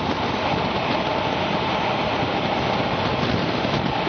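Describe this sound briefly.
Class 52 'Western' diesel-hydraulic locomotive D1015 hauling its train at speed, its twin Maybach engines working hard together with steady wheel-on-rail clatter from the carriages, heard through an open carriage window.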